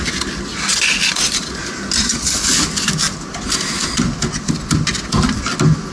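Wooden shims being worked into the gap above a door frame's head jamb: scattered light clicks and scrapes of thin wood, irregular throughout.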